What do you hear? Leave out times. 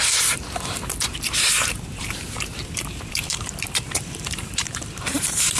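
Close mouth sounds of someone eating cooked rice with his fingers off a banana leaf: chewing with many short smacking clicks and a few longer, louder smacks scattered throughout.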